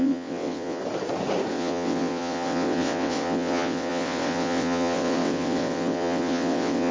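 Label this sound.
sea spray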